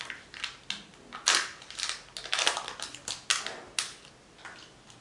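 Plastic wrapping of a Kinder Joy egg crinkling and crackling as it is torn and peeled open by hand: a quick, irregular run of sharp crackles, loudest in the middle, dying away near the end.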